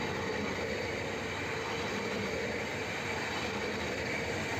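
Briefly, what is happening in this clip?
Koleje Dolnośląskie 48WEc (Pesa Elf 2) electric multiple unit pulling out and running close past: a rumble of wheels on rail with a steady electric whine.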